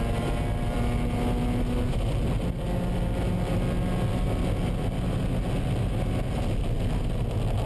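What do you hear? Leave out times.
Mazda RX-7 FD's engine heard from inside the cabin during a hard track lap. Its pitch climbs through the gears and drops back at each upshift.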